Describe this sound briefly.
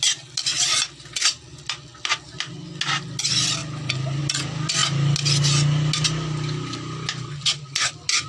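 A metal spatula scrapes and clacks against a wok while ground meat is stir-fried, with the meat sizzling underneath.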